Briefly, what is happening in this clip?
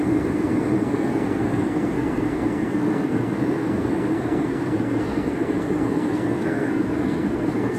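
Steady cabin noise of a passenger airliner in flight: engine and airflow noise heard from inside the cabin, an even low hum that holds unchanged throughout.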